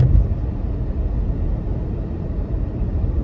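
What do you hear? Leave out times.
Steady low rumble of a car driving, engine and road noise heard from inside the cabin.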